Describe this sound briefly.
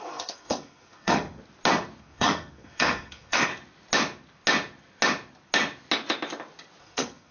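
Hand hammer striking a red-hot 1084 steel bar on an anvil, drawing out a knife tang.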